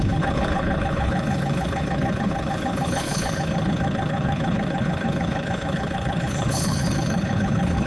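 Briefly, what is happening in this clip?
Forklift engine running steadily with a constant whine as its fork moves a dozer track chain along the concrete.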